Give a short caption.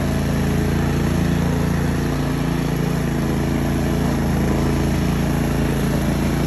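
DR Field & Brush Mower's engine running at a steady, unchanging speed.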